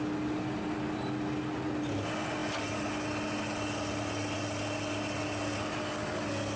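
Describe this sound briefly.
A dump truck's diesel engine runs.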